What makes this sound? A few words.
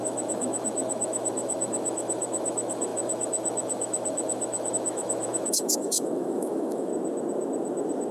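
room noise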